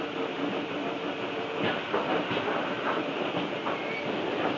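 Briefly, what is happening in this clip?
Tobu 5050 series electric train running at a steady speed, heard from inside the car: the hum of its nose-suspended traction motors and gears.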